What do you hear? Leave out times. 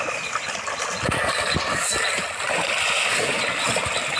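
A shoal of pond fish splashing and churning at the water's surface in a feeding frenzy: a steady crackle of many small splashes.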